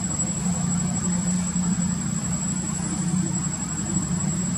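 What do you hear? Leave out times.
A steady low motor hum with no change in pitch or loudness, with a thin steady high-pitched tone above it.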